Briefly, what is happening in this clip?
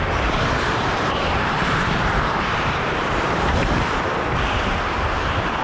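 Steady rush of wind buffeting a helmet-mounted action camera's microphone as the wearer skates fast, mixed with ice-hockey skate blades scraping the ice.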